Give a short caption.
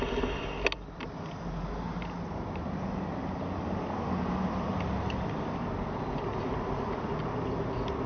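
Steady rolling and rattling noise of a bicycle riding along a concrete sidewalk, heard through a camera mounted on the bike.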